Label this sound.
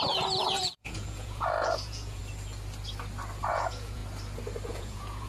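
chickens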